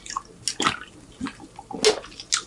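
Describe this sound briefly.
A person gulping soda from a can.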